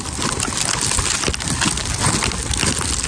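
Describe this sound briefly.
Footsteps crunching and squeaking through fresh snow as someone walks, with a steady hiss of snow and wind behind them.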